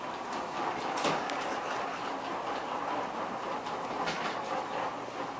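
Plastic wheels of a baby walker rolling across a wooden parquet floor: a steady rolling rattle with a couple of sharp knocks.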